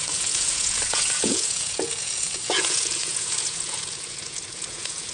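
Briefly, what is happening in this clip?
Flour-coated fish frying in hot refined vegetable oil in an aluminium kadai: a steady sizzle with crackling.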